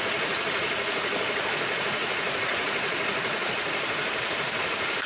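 A steady faint mechanical hum over a background hiss, with one sharp click near the end.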